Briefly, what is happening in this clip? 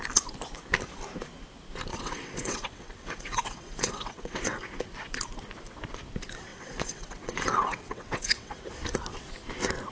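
Close-miked chewing of gummy candy: many short sticky clicks and mouth smacks.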